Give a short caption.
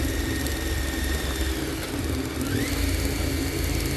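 Motorcycle engine running at road speed, heard from the rider's own seat with a steady low rumble.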